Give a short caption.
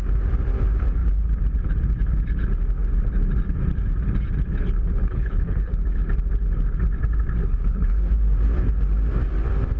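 Polaris RZR XP 900 side-by-side running at speed, its engine and tyres heard from an onboard camera with heavy, continuous wind rumble on the microphone.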